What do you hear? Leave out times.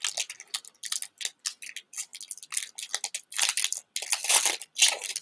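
The foil wrapper of a Pokémon booster pack crinkling and tearing as it is opened by hand.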